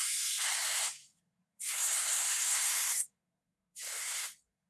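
Aerosol self-tanning spray hissing in a run of short bursts, each half a second to a second and a half long, with brief gaps between them; the fourth burst is shorter and quieter.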